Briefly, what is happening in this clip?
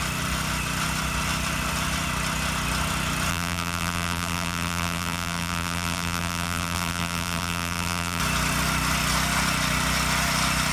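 Honda Komame F200 2-horsepower mini tiller's engine running steadily as its tines work through field soil, getting gradually louder.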